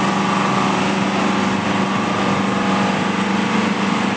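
A small engine or motor running steadily at a constant speed, a continuous even hum.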